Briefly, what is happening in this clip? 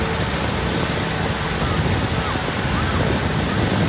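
A tractor driving through a flooded, muddy rice paddy: its engine runs steadily under load while the wheels churn and splash through the water. Heavy wind noise on the microphone runs through it.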